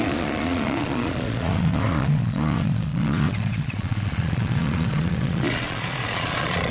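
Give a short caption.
Enduro dirt bike engines revving hard at close range, the pitch climbing and falling again and again as the throttle is worked.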